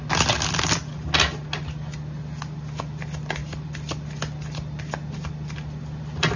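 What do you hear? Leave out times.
A deck of tarot cards being riffle-shuffled by hand.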